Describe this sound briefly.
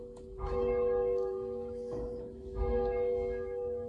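A single church tower bell rung by hand, each stroke ringing on into the next.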